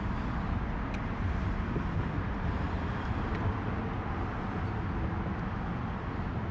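Steady low rumble of road traffic, an even background hum with no sharp events apart from a faint tick about a second in.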